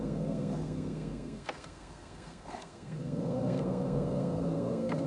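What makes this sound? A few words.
cat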